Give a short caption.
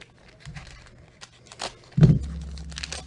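Foil trading-card pack wrapper being torn open and crinkled by hand.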